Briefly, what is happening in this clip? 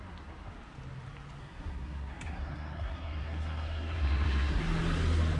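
Street traffic: cars driving past on a wide city road, each swelling up and fading away.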